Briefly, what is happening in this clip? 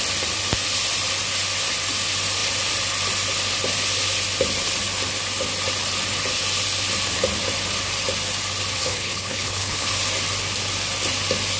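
Chopped onions frying in hot oil in a pot, a steady sizzle with the light scrapes and taps of a wooden spoon stirring them.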